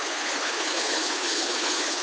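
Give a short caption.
Flash-flood torrent of muddy water rushing by: a steady, dense rush of water noise.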